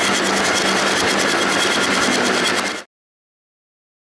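A steady mechanical whirring rattle with a fast, even ticking over a low hum, cut off abruptly about three seconds in.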